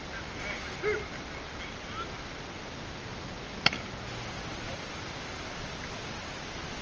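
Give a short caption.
Baseball popping into a catcher's mitt.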